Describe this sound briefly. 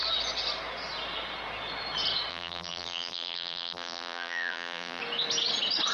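Songbirds singing.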